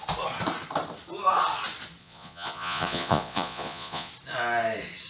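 Laughter and indistinct voices, with a couple of sharp thumps of a body going down onto foam floor mats during a knife-defence takedown.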